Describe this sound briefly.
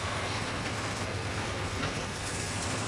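Diesel locomotives of a loaded Norfolk Southern coal train running with a steady low drone as the train starts up again after a stop.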